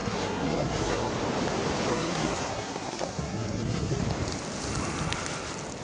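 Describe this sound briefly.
Small surf washing up the beach, with wind buffeting the microphone.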